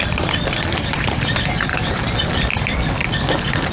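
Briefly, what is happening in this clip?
A group of cats crunching dry kibble together: a dense, irregular patter of quick chewing clicks.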